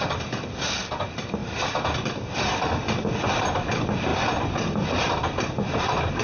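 Water-powered sash saw (an up-and-down frame saw) cutting through a pine log, the blade working in a steady rhythm of about two strokes a second, a little louder from about two and a half seconds in.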